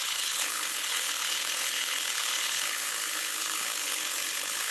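Rotary hammer drilling into a concrete floor with a large masonry bit, running steadily at about half percussion to collar the start of the hole so the bit doesn't wander.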